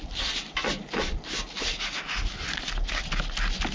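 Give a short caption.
Rustling and crinkling of a plastic zip bag and foam meat tray under gloved hands, with rubbing and small crackles as herbs are pressed onto raw meat and rosemary is stripped from its stems.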